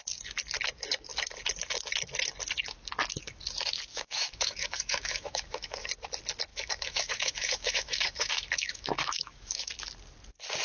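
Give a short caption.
A person chewing and biting sauce-glazed grilled chicken: a continuous stream of wet, crackly chewing and crunching mouth sounds, broken by a few short pauses.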